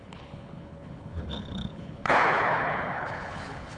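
A single loud bang about two seconds in, echoing through a large sports hall and dying away slowly, over faint hall room noise. A brief high squeak comes just before it.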